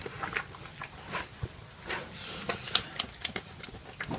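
Piglets rooting in straw and hay bedding: the dry hay crackles and clicks irregularly, with a few sharper snaps.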